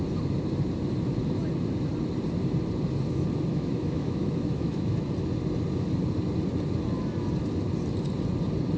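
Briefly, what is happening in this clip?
Steady cabin noise of a jet airliner descending on approach to land: engine and airflow noise heard from a window seat, an even low rumble that holds at the same level throughout.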